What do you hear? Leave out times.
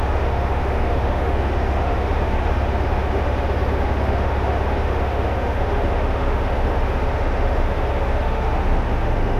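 Single-engine propeller plane's piston engine and propeller droning steadily inside the cockpit on the landing approach.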